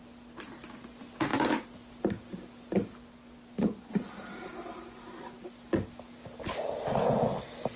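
Hard plastic toy animal figurines knocking and scraping against a wooden surface: about six sharp taps spaced roughly a second apart, with rubbing in between and a longer scrape near the end.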